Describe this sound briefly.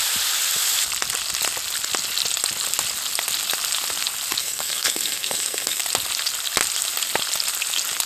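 Diced fatty pork sizzling and popping as it fries in a frying pan over an open fire.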